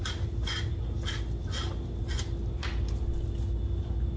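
Handheld spice grinder being twisted, grinding seasoning: faint crunching strokes about twice a second that stop about three seconds in.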